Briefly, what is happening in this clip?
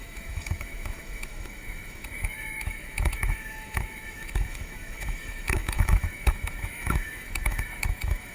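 Mountain bike riding over a dry, rough dirt trail: tyres crunching on dirt and gravel, with frequent clicks, knocks and rattles from the bike over bumps and a low wind rumble on the microphone.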